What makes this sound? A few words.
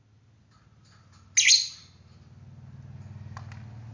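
lovebird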